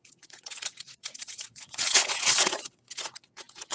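A 2018 Donruss baseball foil card pack being torn open, its wrapper crackling and crinkling. The loudest tearing comes about two seconds in, followed by scattered crinkles as the cards come out.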